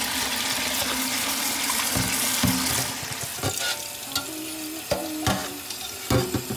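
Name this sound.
running tap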